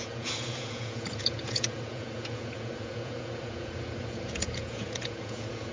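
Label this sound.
makeup items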